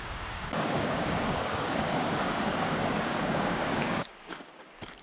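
Mountain stream rushing over rocks: a steady hiss of water that jumps louder about half a second in. It cuts off abruptly near the end, giving way to footsteps crunching on a gravel trail.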